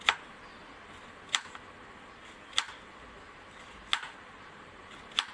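Kitchen knife slicing a star fruit on a cutting board: five sharp knocks as the blade comes down through the fruit onto the board, about one every second and a quarter.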